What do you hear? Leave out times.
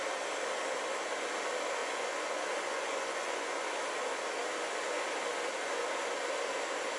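Spirit box sweeping through radio frequencies, giving a steady, unbroken hiss of static.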